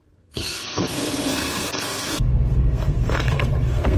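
Water gushing from a bathroom tap, a loud steady hiss lasting about two seconds after a brief silence. Then it cuts to a quieter room with a low hum and a few soft clicks and rustles of paper pages being handled.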